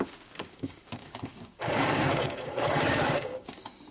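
Home sewing machine stitching a fast, even run of stitches for about two seconds, starting about halfway through after a few faint clicks: top-stitching along a zipper edge through a vinyl-covered fabric panel.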